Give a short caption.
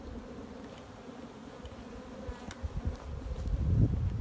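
Honeybees buzzing around an open hive in a steady hum, with low rumbles on the microphone now and then.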